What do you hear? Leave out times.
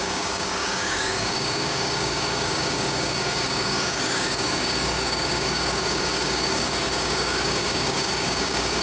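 The cutter-head spindles of a Weinig Unimat Star 1000 moulder start one after another. Each spins up with a rising whine and settles into a steady high-pitched hum at its 8,000 rpm running speed.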